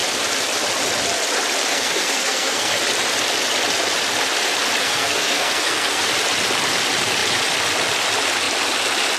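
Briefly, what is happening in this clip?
Steady rushing of running water, an even hiss that holds level throughout.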